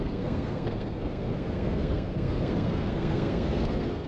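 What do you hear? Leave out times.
Steady wind rushing over the microphone of a camera moving fast downhill behind a longboarder.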